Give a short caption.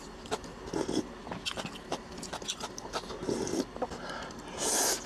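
Close-miked eating sounds: wet chewing and lip smacks heard as many small clicks.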